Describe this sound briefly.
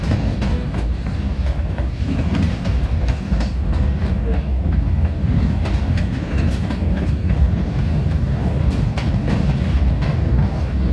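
Freight train boxcars rolling past: a steady low rumble of steel wheels on the rails, with light intermittent clicking as the wheels cross rail joints.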